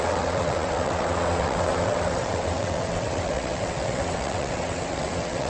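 Steady roar of the Iguaçu Falls: an even, unbroken rush of falling water.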